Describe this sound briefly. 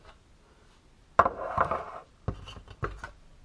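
A utensil knocking and scraping against an opened can of cat food and a bowl as the food is scooped out. There are about a dozen separate clinks and taps.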